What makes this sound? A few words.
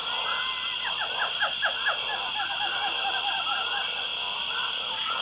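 animal chorus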